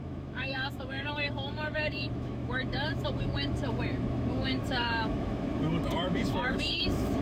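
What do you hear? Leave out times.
People talking inside a car, over the steady low rumble of the vehicle's cabin.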